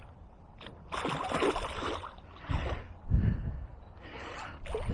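A hooked pike splashing and thrashing at the surface close to the bank, in bursts, the biggest about a second in. Gusts of wind buffet the head-mounted camera's microphone.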